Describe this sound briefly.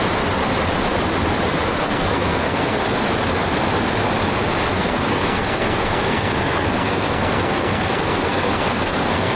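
Small waterfall on a mountain creek cascading over rocks into a pool: a steady, unbroken rush of white water.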